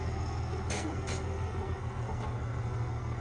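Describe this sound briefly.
Diesel engine of a 1977 International Harvester 986 tractor running steadily at low speed as the tractor is driven off a flatbed trailer, with a few sharp clunks along the way.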